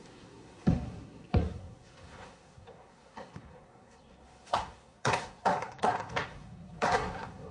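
Two dull thumps about half a second in, then a run of six sharper knocks or bangs, about two a second, in the second half.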